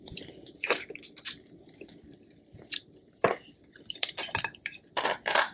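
Whole boiled Dungeness crab being torn apart by hand: irregular cracks and snaps of shell with wet squishing of the crab fat.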